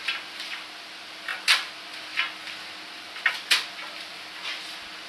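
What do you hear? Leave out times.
Hands mixing spiced, marinated mutton in a large metal pot.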